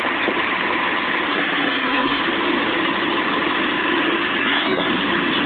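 Steady rain in a severe thunderstorm, an even hiss with a few light ticks.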